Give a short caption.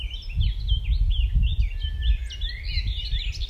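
Dawn chorus of many songbirds singing and chirping at once, overlapping all the way through, with gusts of wind rumbling on the microphone.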